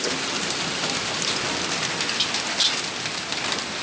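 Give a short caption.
Heavy rain with hail pouring down.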